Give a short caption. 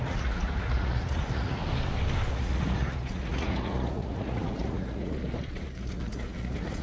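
Mountain bike descending a dirt trail at speed: a steady rumble of wind on the microphone and tyres on loose dirt, with constant rattling and clicking from the chain and bike over the bumps.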